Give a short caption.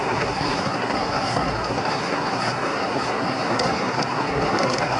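Steady road and engine noise inside a moving vehicle's cabin, with scattered small clicks and rattles.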